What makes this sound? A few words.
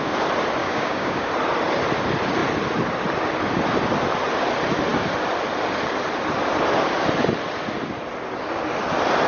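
wind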